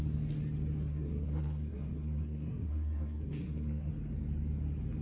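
Tabby cat purring while being scratched under the chin: a steady low rumble that swells and fades with each breath, about once a second.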